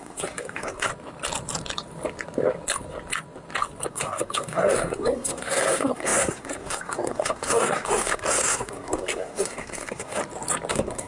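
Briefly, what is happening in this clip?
Wet chewing, biting and lip-smacking on braised pork knuckle, with squelches as gloved hands tear the soft skin and meat apart. The clicks and smacks come densely and irregularly the whole time.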